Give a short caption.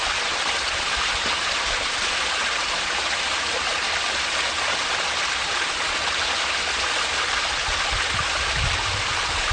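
Steady rushing outdoor noise, with a few low buffets of wind on the microphone.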